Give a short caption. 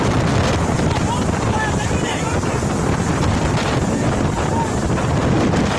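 Cyclone-force wind with driving rain, battering the phone's microphone in a loud, unbroken rush of noise.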